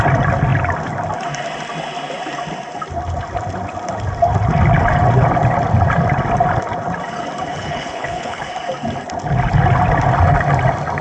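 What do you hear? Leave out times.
Scuba regulator breathing heard underwater.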